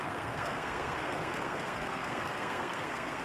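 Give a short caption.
Large crowd applauding steadily, a sustained ovation with dense, even clapping that neither builds nor fades.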